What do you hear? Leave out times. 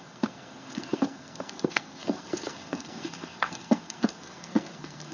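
Plastic ride-on toy being scooted along a concrete sidewalk.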